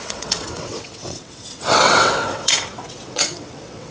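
A heavy sigh about halfway through, then two sharp clicks as the teleprompter's metal frame and glass are handled.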